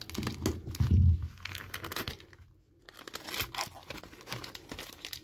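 A trading card pack's wrapper being torn open and crinkled in the hands, with irregular crackling and rustling that pauses briefly near the middle. There is a louder low bump about a second in.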